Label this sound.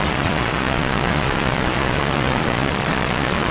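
pool water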